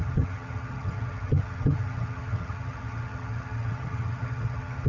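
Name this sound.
knocking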